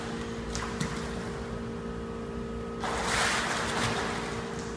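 Water splashing as a swimmer thrashes his arms at the surface of a pool, starting about three seconds in, over a steady low hum.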